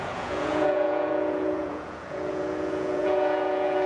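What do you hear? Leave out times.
Diesel-hauled passenger trains passing.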